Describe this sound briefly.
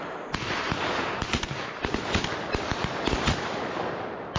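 A volley of shotgun fire from several hunters shooting at a dove.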